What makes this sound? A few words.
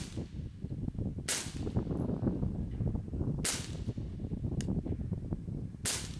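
rifle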